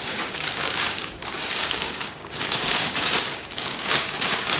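Plastic packaging crinkling and rustling in irregular bursts as a clear plastic bag is handled and opened.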